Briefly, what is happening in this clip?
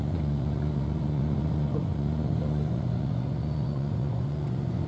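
Steady low hum of an idling engine, even in level with no revving.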